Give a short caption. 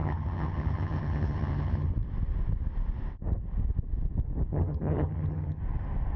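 Wind buffeting the microphone of a camera mounted on a moving bicycle, with road noise from the ride: a steady, loud low rumble.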